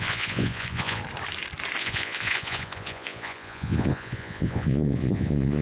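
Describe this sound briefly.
Two border collie puppies growling in bursts as they play-fight, with loose creek stones clattering under their paws over the steady rush of a shallow stream.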